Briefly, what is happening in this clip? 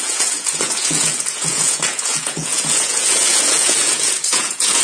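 Plastic courier mailer being torn open and handled, crinkling and rustling.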